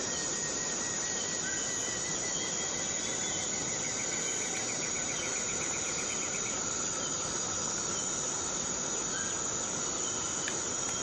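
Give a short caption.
Steady chorus of insects chirring at a high, constant pitch.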